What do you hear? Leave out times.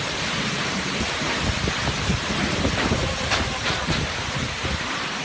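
Heavy rain, a dense steady hiss throughout.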